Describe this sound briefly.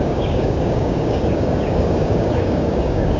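Outdoor bushveld ambience.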